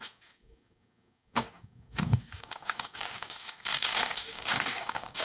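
A trading-card pack wrapper being torn open and crinkled by hand. There are a few faint clicks of cards being handled at first, then a dense crackle starts about two seconds in and is loudest around the middle.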